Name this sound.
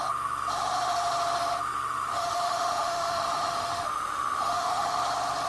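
lathe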